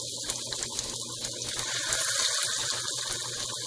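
Moong dal vadas deep-frying in hot oil: a steady sizzle of the bubbling oil.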